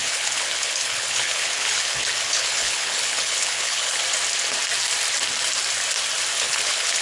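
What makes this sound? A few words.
frying food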